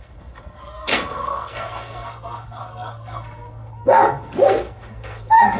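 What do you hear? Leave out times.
Young kittens mewing: several short, thin cries.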